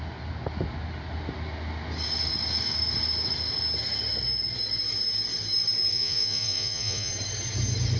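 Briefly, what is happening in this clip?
Class 70 diesel locomotive approaching and drawing alongside.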